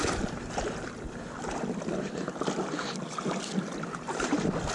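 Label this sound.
wading water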